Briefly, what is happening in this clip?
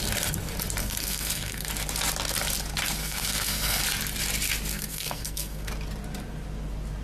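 Foil wrapper of a chocolate surprise egg being crinkled and torn off: a short burst of crinkling.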